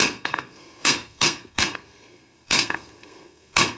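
Blacksmith's hammer striking a steel bar on the anvil to chamfer its edge: about eight sharp blows at uneven spacing, some in quick pairs, with a short ring after several of them and a pause of about a second after the middle.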